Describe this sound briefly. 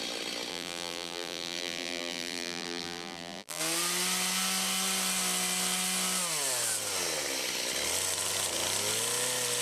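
Two-stroke chainsaw carving into a wooden stump, its engine revving down and back up again and again as the cuts are made.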